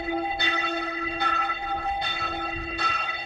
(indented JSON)
{
  "title": "Kalwaria Paclawska, Poland - (876) Bells",
  "date": "2021-12-25 12:15:00",
  "description": "Bells recording near the end of a mass.\nRecorded with Olympus LS-P4",
  "latitude": "49.63",
  "longitude": "22.71",
  "altitude": "456",
  "timezone": "Europe/Warsaw"
}